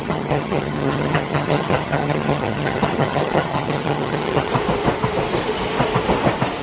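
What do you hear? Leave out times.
Keihan 8000 series electric train pulling out of the station past the platform, its wheels clacking over the rail joints in a quick, steady clatter over a rumble.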